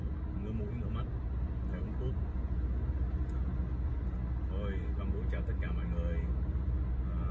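Steady low road and engine rumble inside the cabin of a car moving at highway speed.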